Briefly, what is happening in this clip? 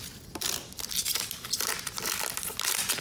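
A trading-card pack wrapper crinkling and tearing open.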